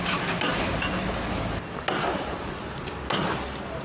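A machete chopping into a tree branch: three sharp strikes, roughly a second and a half apart, over steady background noise.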